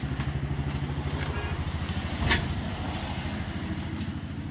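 A small engine running steadily with a rapid, even beat, and a single knock about two and a half seconds in.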